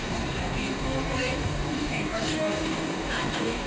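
London Underground train moving slowly along a far platform, a steady running noise of wheels on rail with no sharp clanks.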